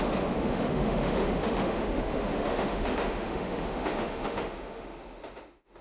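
Steady rumbling, rushing noise with faint irregular clicks. It fades out to silence about five and a half seconds in, then starts again.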